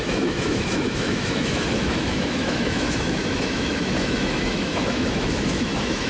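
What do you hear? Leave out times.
Freight train led by an EMD GP30 diesel locomotive.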